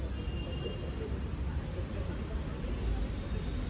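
Steady low rumble of road traffic with faint distant chatter.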